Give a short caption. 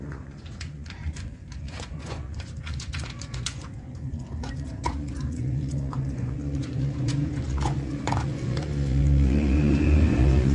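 Dog crunching dry kibble out of a plastic bowl: a steady run of small, sharp clicks.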